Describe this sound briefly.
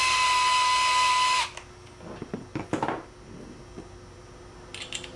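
Cordless drill's motor whining as it drives a bolt into a white plastic conduit end cap.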